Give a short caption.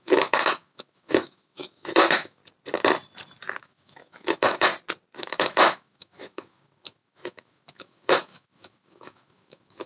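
Pieces of a baked terracotta clay cup being chewed.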